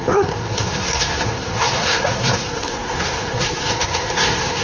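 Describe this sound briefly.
Young golden retriever puppies whimpering.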